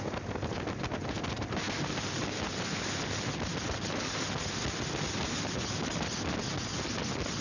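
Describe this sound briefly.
Wind buffeting the microphone over the steady drone of a 25 hp outboard motor pushing a jon boat along at speed.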